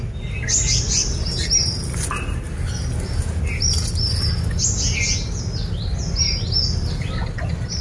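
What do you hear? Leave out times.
Small birds chirping: many short, high calls repeated and overlapping throughout, over a low steady rumble.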